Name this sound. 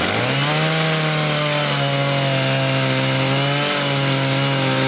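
chainsaw mill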